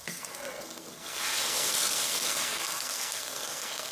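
Braising liquid sizzling and hissing in a hot wok as bok choy is blanched in it and lifted out; a louder steamy hiss comes in suddenly about a second in and holds.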